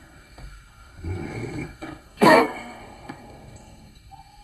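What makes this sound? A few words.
breath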